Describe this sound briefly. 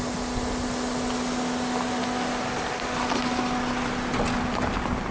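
Car tyres rolling slowly over loose gravel and rocks, with scattered sharp ticks of stones under the tyres, over a steady engine hum and a constant rushing noise.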